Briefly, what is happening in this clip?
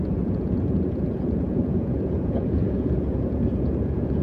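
A vehicle under way on the road: a steady low engine hum under a continuous rumble of wind and road noise.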